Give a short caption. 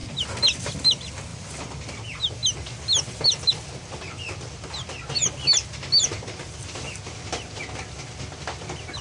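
Barred Plymouth Rock chicks peeping.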